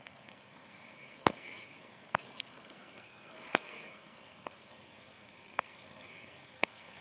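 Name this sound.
clicks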